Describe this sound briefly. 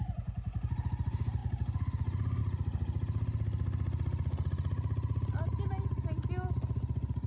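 Royal Enfield motorcycle engine running with a steady, even beat as the bike pulls away and climbs a short, steep gravel slope, growing a little fainter as it moves off.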